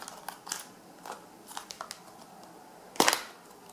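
Hard plastic clicks and light knocks as a GoPro Hero 3's clear waterproof housing is opened and the camera handled out of it, with one louder snap a little after three seconds in.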